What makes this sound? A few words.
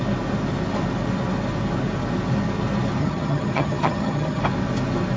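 dowel handling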